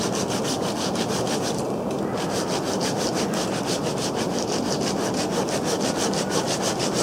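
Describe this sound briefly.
Hand saw cutting through a fallen birch branch in quick, even back-and-forth strokes.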